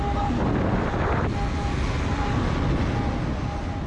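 Wind buffeting a roof-mounted camera on a moving car, over tyre and road noise: a steady heavy low rumble, with a brief stronger gust about a second in.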